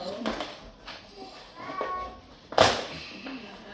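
A single sharp knock or bang just under three seconds in, preceded by a short high-pitched voice-like call.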